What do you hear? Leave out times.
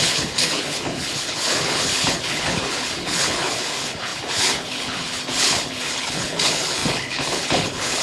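A long metal straightedge scraped again and again across fresh, rough cement render on a wall, levelling it off. It makes a run of irregular rough scraping strokes.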